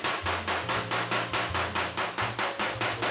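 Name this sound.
body hammer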